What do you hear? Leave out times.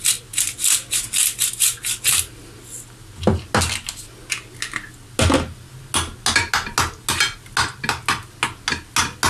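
A utensil stirring sauce in a bowl, clicking rapidly against the sides in quick runs.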